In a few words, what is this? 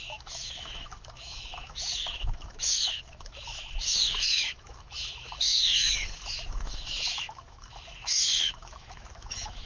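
starling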